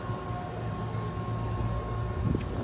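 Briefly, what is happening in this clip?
Low vehicle rumble with gusts of wind on the microphone.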